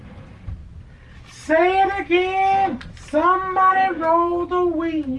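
A voice singing a short phrase of held notes that step downward, starting about one and a half seconds in.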